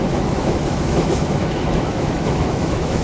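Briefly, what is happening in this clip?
Toyama Chihō Railway electric train running at speed, heard from inside the passenger car: a steady rumble of wheels on rails with scattered clicks.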